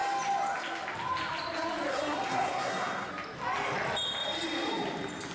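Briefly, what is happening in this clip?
Basketball being dribbled and bounced on a gym court while players and the bench call out, in the reverberant space of a large indoor hall.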